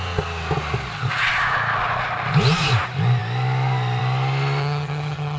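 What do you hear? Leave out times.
Yamaha Tracer sport-touring motorcycle ridden hard past the roadside, its engine revving up and down as the throttle is opened on a sandy corner to make the rear tyre lose traction. It starts after a moment of silence.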